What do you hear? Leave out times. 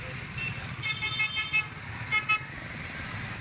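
Steady motorcycle and traffic rumble while riding in dense city traffic.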